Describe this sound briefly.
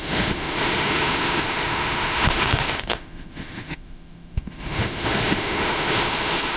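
A knife slicing through blocks of kinetic sand: a gritty, hissing scrape with each pass.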